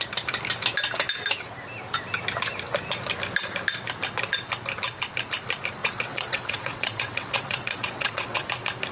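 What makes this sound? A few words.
utensil stirring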